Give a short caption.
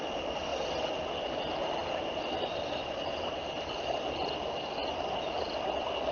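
Evening chorus of insects and frogs: a steady high insect trill with a regularly repeated chirping above it, over a constant low wash of noise.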